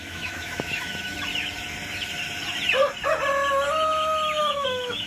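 Young chicks peeping continuously in many short high chirps. About three seconds in, a rooster crows once, a single long call of about two seconds that drops slightly at its end.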